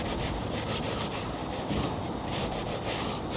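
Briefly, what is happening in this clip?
A long-handled wheel brush scrubbing inside a car's metal exhaust tip in quick, even back-and-forth strokes, cleaning off road grime.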